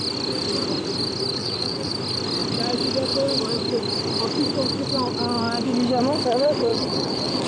La Flotte, France - Grasshoppers
Grasshoppers singing in the pastures, with distant sound of the sea and a plane passing.